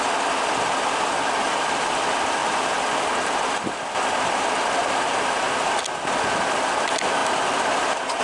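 Steady running noise of an idling car, with two short sharp clicks about six and seven seconds in.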